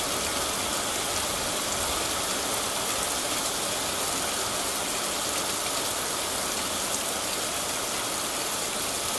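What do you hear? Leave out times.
Steady rain falling during a thunderstorm, an even hiss that holds at one level throughout.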